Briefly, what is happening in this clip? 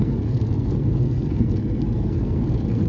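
Steady road noise inside a car driving at freeway speed in rain: engine and tyres running on wet pavement, a constant low rumble with no sudden events.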